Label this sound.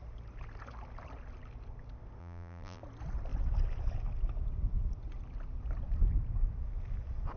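wind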